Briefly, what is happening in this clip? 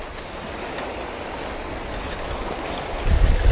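Gusty wind buffeting the microphone over waves breaking on a rocky lakeshore, the gusts coming and going.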